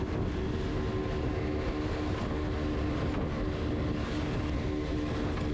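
A small boat running fast over the sea: a steady engine hum under the rush and splash of water off the hull, with wind on the microphone.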